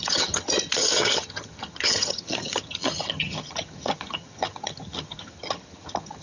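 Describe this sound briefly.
Raw shrimp in a spicy chili marinade being peeled by hand and eaten, heard close on a clip-on microphone. Shells crack and crackle in quick, irregular clicks, with wet chewing and biting.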